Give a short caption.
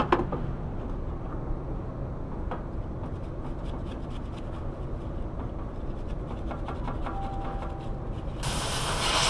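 Wrench working bolts from underneath a car in short, cramped swings: rasping metal-on-metal with scattered sharp clicks.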